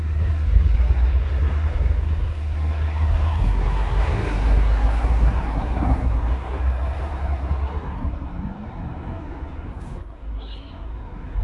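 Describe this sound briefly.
Road traffic passing one vehicle after another, over a constant low rumble, swelling several times as vehicles go by.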